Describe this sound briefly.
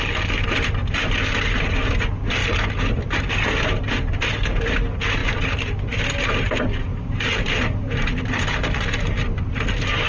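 Aluminium foil crinkling and crackling as it is pressed and crimped over the rim of a round cake pan, with a steady low hum underneath. The pan is being covered before steaming so that condensed water does not drip onto the cake.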